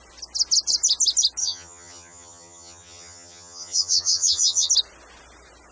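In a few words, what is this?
bird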